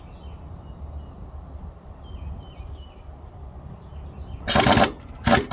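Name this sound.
impact wrench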